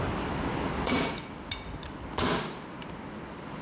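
Gamo C-15 CO2 blowback air pistol dry-fired with no BBs loaded, running on a freshly fitted 12-gram CO2 cylinder. Two sharp gas shots about a second and a half apart, with a lighter click between them.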